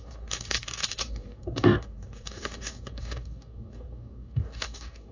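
Scissors cutting across the top of a foil Pokémon booster pack: a quick run of sharp snips and foil crinkling about half a second in, then one louder snip near two seconds, followed by lighter rustling of the wrapper.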